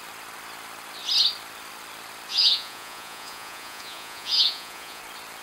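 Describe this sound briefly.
A bird chirping over and over.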